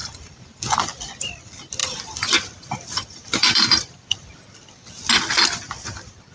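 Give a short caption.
Irregular rustling and crackling as someone moves through dry brush picking up litter.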